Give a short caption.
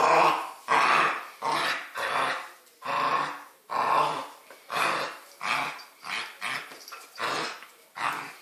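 Puppy growling in play over a knotted rope tug toy.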